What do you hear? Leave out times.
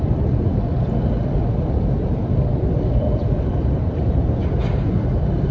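Steady low outdoor rumble, even in level throughout, with a few faint ticks and no clear gulps or burps.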